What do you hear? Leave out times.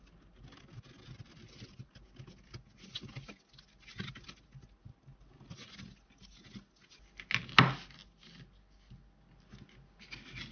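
Hand leatherwork: a pointed hand tool scratching along leather and cut leather pieces shuffled and handled on a work mat, an irregular run of scratches, rustles and small clicks. A few sharper knocks stand out.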